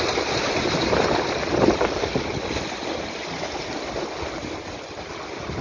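Small sea waves washing and splashing against shoreline rocks. It surges at the start and again about two seconds in, settles to a softer wash, then surges once more at the end.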